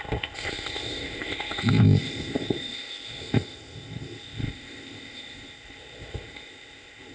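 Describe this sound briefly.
Muffled water movement heard through an underwater camera housing as a freediver swims, with scattered knocks.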